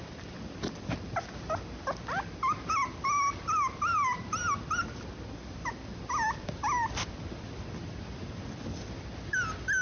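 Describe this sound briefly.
Three-week-old miniature schnauzer puppies whimpering.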